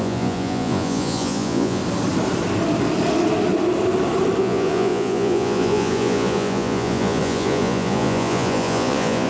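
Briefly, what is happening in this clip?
Keihan electric commuter train pulling out of the platform and picking up speed: a rising whine from its motors over the rumble and rattle of the cars rolling past.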